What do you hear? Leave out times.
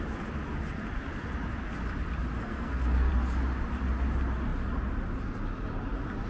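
Road traffic.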